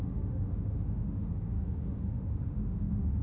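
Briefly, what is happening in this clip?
A car driving: steady low rumble of engine and road noise, with no change in speed.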